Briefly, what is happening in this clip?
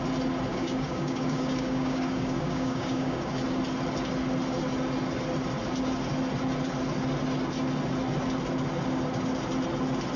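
Flux-cored arc welding with CO2 shielding gas on a vertical joint: the arc crackles steadily and without a break, over a steady low hum.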